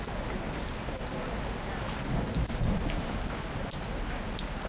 Street Scene - After The Rain - Pedestrian & Raindrops
Recorded with a - Zoom 4n pro - (during and) after the rain in the middle of the city.
ambience, field-recording, noise, city, sound, ambient, traffic, street, people, soundscape